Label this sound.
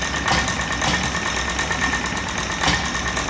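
stationary engine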